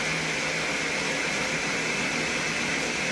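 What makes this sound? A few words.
blender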